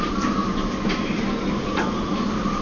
workum, het zool: marina, berth h - the city, the country & me: marina, aboard a sailing yacht
wind flaps the tarp, voices outside
the city, the country & me: july 18, 2009
Workum, The Netherlands, 18 July 2009, 13:37